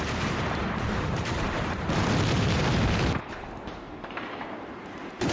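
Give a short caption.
Battle soundscape of rapid machine-gun and rifle fire going on almost without pause, broken by heavy booms now and then.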